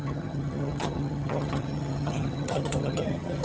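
Metal knocks and clicks of a hand-held sandwich toaster being clamped shut and set down on a gas stove's grate, about half a dozen sharp strikes spread over a few seconds, over a steady low background rumble.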